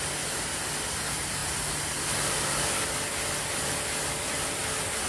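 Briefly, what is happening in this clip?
Pressure washer running steadily: the pump's low hum under the hiss of a wide, spread-out spray of water hitting the fabric riding jacket and trousers.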